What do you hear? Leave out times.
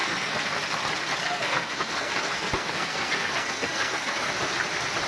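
Hailstorm: a steady dense noise of hailstones falling thick and fast onto the ground and foliage.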